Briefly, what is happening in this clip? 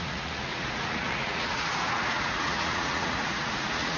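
Street traffic: vehicles passing on a wet road, their tyres hissing over the asphalt with a low engine hum underneath.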